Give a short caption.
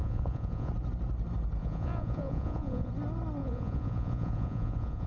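Honda CBR650R inline-four motorcycle engine running at low, steady revs while riding slowly.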